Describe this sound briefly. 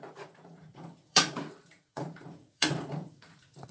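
Steel ladle scraping and knocking against a steel pan while chicken and yogurt are stirred.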